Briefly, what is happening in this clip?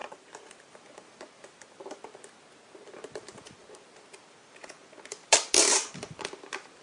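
Clear plastic wrap being peeled and torn off a boxed CD case by hand: quiet crinkling and small clicks.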